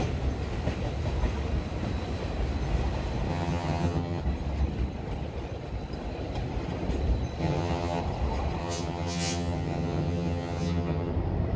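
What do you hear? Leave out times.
Container freight train passing close by: a steady heavy rumble and rattle of loaded wagons running over the rails.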